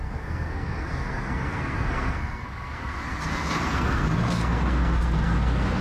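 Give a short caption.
Street traffic noise.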